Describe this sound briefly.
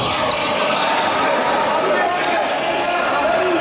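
Handball match play in a sports hall: the ball bounces on the court floor in repeated short thuds, with players' shouts and calls echoing throughout.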